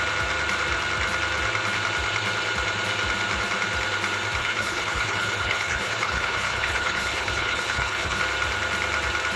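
Milling machine running with a countersink used as a cutter, taking light nibbling cuts into a brass bar: a steady whine over the motor's hum, with irregular low knocks.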